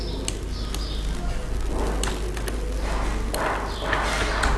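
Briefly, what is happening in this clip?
Birds calling in the background.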